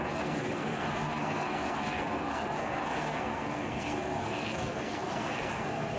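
Twin-engine turboprop airliner taxiing, its engines and propellers running with a steady drone.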